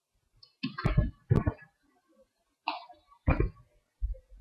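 A handful of sparse clicks from a computer keyboard and mouse, about five short separate taps spread over the few seconds with silence between, as the Tab key and mouse are used.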